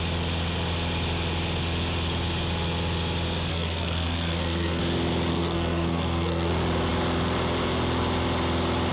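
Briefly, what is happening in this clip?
Cessna 182's piston engine and propeller droning steadily in flight, heard inside the cabin.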